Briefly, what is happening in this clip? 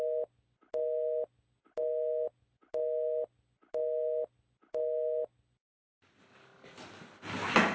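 Telephone busy signal.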